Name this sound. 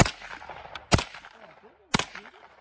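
carbine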